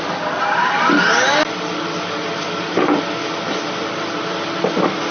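A rising whine that climbs steeply and cuts off suddenly, then a few sharp knocks of wood on wood as a wooden wagon wheel is set down onto another wooden wheel, over a steady workshop hum.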